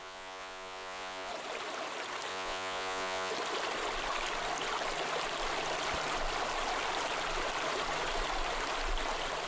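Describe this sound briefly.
Small mountain stream running after a night of rain.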